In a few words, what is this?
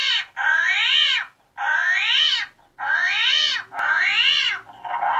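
animal call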